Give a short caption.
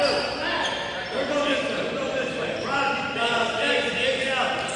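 A basketball being dribbled on a hardwood gym floor during a game, with players and spectators shouting indistinctly, all echoing in a large hall.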